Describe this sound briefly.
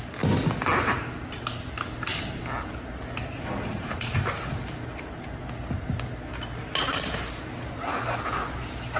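Metal hand tools and suspension parts clinking and knocking on a concrete floor as a shock absorber and its fittings are handled: scattered sharp clinks at irregular intervals.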